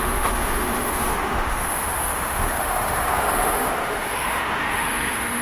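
Crickets trilling high-pitched in long runs of a second or two, broken by short pauses, over a faint steady low hum.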